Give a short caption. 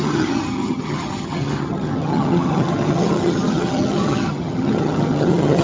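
Dirt bike engines racing on a dirt track, revving up and down continuously as the bikes accelerate, shift and slow for corners and jumps.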